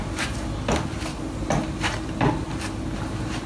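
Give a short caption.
Light footsteps in Nike Canyon sandals on a hard floor.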